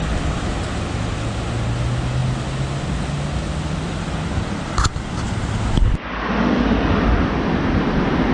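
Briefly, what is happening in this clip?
Steady outdoor rush of wind and surf with a motor vehicle's engine going past, its pitch rising and falling, and wind buffeting the microphone.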